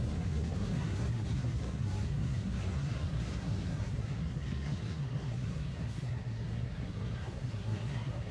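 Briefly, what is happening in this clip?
Double-stack intermodal container train rolling past: steady rumble of steel wheels on the rails, with the repeated clicking of wheels passing over rail joints.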